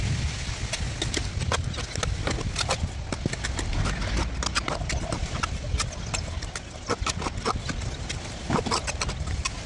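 Bricklaying: a string of irregular clicks and hollow knocks as hollow clay bricks are set in mortar and tapped into place with a steel trowel, over a low rumble.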